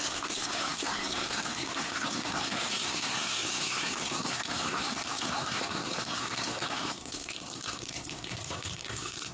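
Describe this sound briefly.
Water running from an outdoor tap into a plastic bowl of herbs, splashing as hands stir and rinse the greens.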